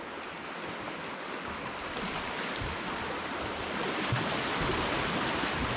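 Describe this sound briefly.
River rapids rushing and splashing around a whitewater kayak, with wind buffeting the microphone.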